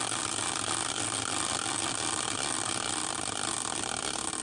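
Hand-spun prize wheel made from a caster wheel, spinning fast with a rapid, even rattle of clicks that slowly loses strength as the wheel loses speed.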